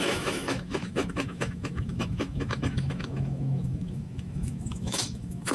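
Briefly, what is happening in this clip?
Close-up chewing of crunchy food: a cracker chip and raw vegetables dipped in hummus, in runs of sharp crunches with short pauses between bites.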